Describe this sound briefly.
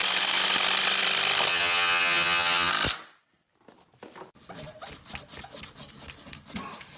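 A power driver sinking a long GRK #12 × 5-5/8 in structural screw into wood: a few short trigger bursts.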